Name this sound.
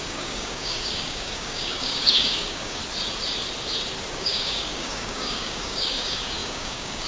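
bird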